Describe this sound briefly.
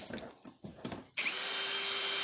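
Ryobi cordless drill boring a drainage hole in the bottom of a plastic storage container.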